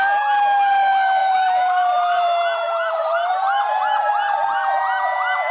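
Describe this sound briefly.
Many fire engine sirens sounding together as a column of fire trucks drives past.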